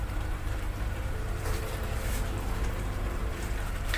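Snake gourd and lentil curry simmering in a pan, a faint steady bubbling patter.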